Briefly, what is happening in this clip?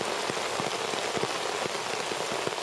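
Heavy rain pouring down onto flooded streets, a steady hiss of the downpour.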